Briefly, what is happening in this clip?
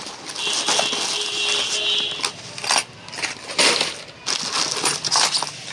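Hands rummaging in a cardboard box: plastic bags and clear plastic lure boxes crinkling and rustling, with irregular clicks and taps as the boxes knock together.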